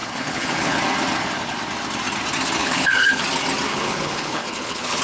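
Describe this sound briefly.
The 1998 GMC 3500 tow truck's 7.4-litre V8 idling steadily.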